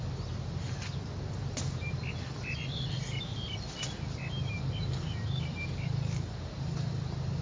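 A bird chirps a quick run of short notes for about two seconds near the middle, over a steady low hum. Two sharp clicks stand out, the louder one about three and a half seconds in.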